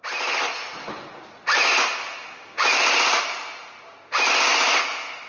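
Tokyo Marui M16 Vietnam electric airsoft gun firing five short full-auto bursts, each starting abruptly and fading away, the last one cut off suddenly.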